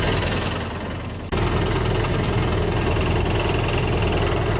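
2013 Polaris Ranger 800's twin-cylinder engine idling at about 1200 rpm and missing: a broken wire inside the fuel-injector harness is making a cylinder misfire. The sound dies away over the first second and a half, then cuts back in suddenly and runs steadily.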